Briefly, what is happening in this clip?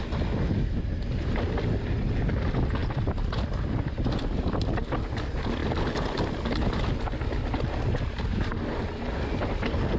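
Wind buffeting the microphone of a camera carried on a mountain bike descending fast, with tyre noise and rapid rattling clicks from the bike over rough trail.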